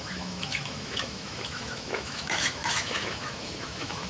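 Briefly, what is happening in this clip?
Spoons and porcelain plates and bowls clinking and scraping as people eat at a table, with sharp clinks scattered through.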